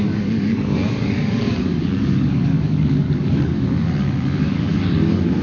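Motocross bikes' engines running and revving on the track, several engine pitches rising and falling together.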